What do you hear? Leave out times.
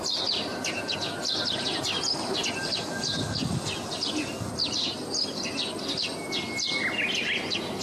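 Many small songbirds chirping and calling together: a dense run of short, high chirps with a few whistled calls.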